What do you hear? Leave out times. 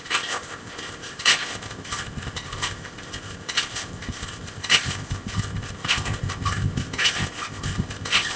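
Outdoor ambience: a low, uneven rumble that swells and fades, with many scattered light clicks through it.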